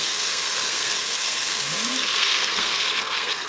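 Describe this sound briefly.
Broth poured onto onions in a hot Instant Pot insert on sauté, sizzling and hissing steadily as it steams.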